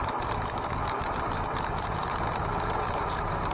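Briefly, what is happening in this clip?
A homemade 48-volt electric go-kart on the move along a rough lane: steady rushing noise of wind and tyres on the road surface, with light rattling.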